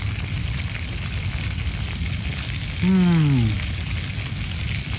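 Small fish frying in a pan over wood embers, a steady low sizzle and crackle. About three seconds in, a man's voice gives one short hum that falls in pitch.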